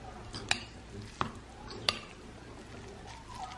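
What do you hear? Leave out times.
A metal spoon mixing rice bibimbap in a ceramic bowl: a soft scraping and stirring, broken by several sharp clinks of the spoon against the bowl.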